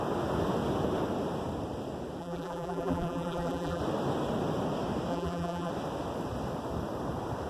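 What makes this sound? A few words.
lake waves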